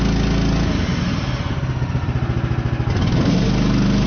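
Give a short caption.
Gas engine of a Woodland Mills HM130 MAX portable bandsaw mill running steadily, its note shifting several times. This is the first run after a new band blade was fitted and tensioned, when the blade wheels had been turning hard.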